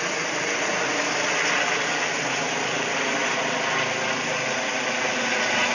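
Rescue helicopter flying overhead, its turbine and rotor blades making a steady, fast beating chop that grows a little louder near the end.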